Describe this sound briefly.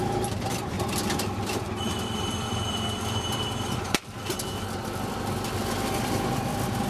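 Auto rickshaw's small engine running steadily under way through street traffic, with horns from the surrounding traffic sounding now and then.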